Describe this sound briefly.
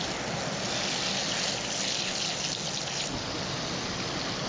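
Steady rush of river water.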